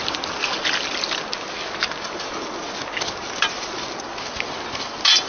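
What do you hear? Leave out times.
Water splashing as a hooked carp is drawn into a landing net in the shallows, with short sharp splashes and clatters.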